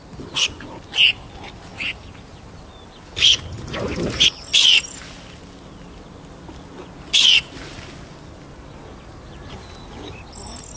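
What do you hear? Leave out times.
Common hamster giving short, sharp defensive screeches again and again at irregular intervals.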